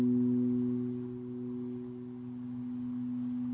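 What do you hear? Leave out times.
A single low, sustained pedal steel guitar note, autosampled from a VST plugin and played back from an Akai MPC Live II. Its higher overtones die away first.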